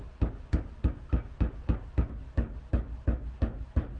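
A small mallet tapping a new bushing into the pivot of a UTV's front A-arm: a steady run of light taps, about three to four a second.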